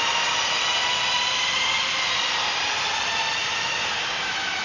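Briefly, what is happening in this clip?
A loud, long high-pitched squeal made of several wavering tones that slowly slide up and down, over a steady hiss.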